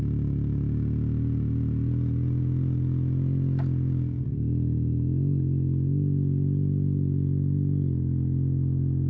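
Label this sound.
motorcycle engine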